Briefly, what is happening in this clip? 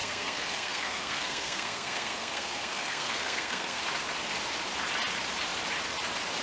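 Steady heavy rain falling on a paved yard and corrugated roofing, with water running off the roof edges.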